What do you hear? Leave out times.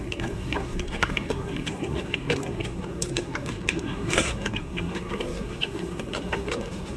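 Close-miked eating: a person chewing and biting food, with frequent small, sharp clicky mouth and crunch sounds.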